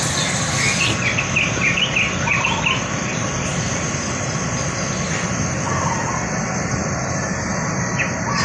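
Birds chirping outdoors: a quick run of short, high chirps in the first few seconds and a few fainter, lower warbling notes, over a steady background hiss.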